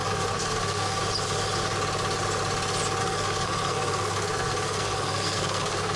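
Cine film projector running: a steady rapid mechanical clatter from the film-advance mechanism over a constant motor hum.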